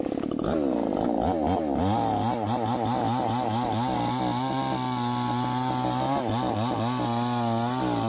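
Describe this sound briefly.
Stihl chainsaw cutting into a large sengon (albizia) trunk.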